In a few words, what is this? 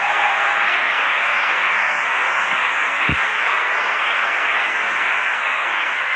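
audience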